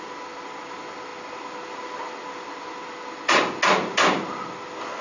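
Three quick, sharp metallic knocks on the steel rebar of the foundation cage, about a third of a second apart, starting past the middle, with another knock right at the end; each rings briefly. Before them only a faint steady hum.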